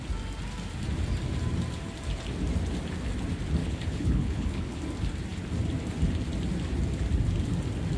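Heavy rain pouring down in a thunderstorm, with a low rumble of thunder rolling on and off throughout.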